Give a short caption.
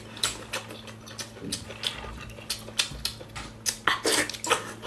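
Wet eating sounds of biting into, sucking on and chewing a whole boiled octopus: a quick irregular run of sharp smacks and clicks from the mouth.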